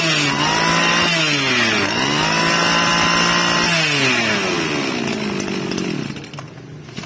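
Tanaka 21cc two-stroke brush cutter engine running, revved up and down a few times, with one longer high rev before it falls back to a steadier idle about halfway through.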